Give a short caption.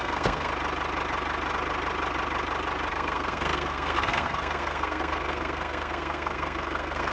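An engine idling steadily with a regular knock, in the manner of a diesel engine, starting abruptly.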